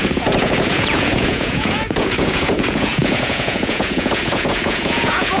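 Rapid, overlapping gunfire from automatic weapons in an exchange of fire, shot after shot with no break.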